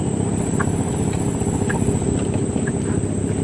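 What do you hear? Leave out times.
A steady low mechanical hum, like a motor running.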